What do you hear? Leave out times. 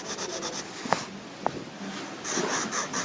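Pencil scratching on paper in faint runs of quick drawing strokes, with a few soft knocks in between.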